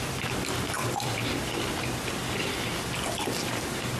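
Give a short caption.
A man eating barbecue-sauced baby back ribs: biting meat off the bone and chewing.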